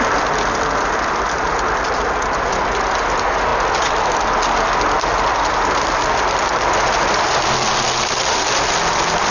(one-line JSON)
{"title": "Vytauto pr., Kaunas, Lithuania - Dry leaves rustling along pavement", "date": "2021-04-22 12:27:00", "description": "Traffic, pedestrian footsteps, wind moving dry leaves along the pavement. Recorded with ZOOM H5.", "latitude": "54.89", "longitude": "23.93", "altitude": "31", "timezone": "Europe/Vilnius"}